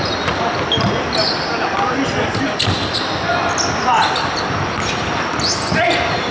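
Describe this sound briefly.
Live game sound of an indoor basketball game: a ball bouncing on a hardwood court with repeated sharp thuds, under players' scattered shouts and chatter, echoing in a large gym hall.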